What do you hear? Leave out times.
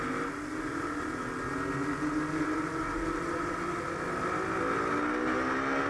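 Motorcycle engine running under way.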